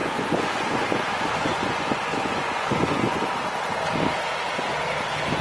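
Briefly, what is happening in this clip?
Rice combine harvester running in the field: a steady low engine hum under the rushing noise of the machine at work.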